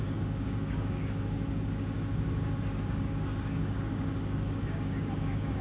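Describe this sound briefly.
A steady low motor hum, even in level, with faint voices in the background.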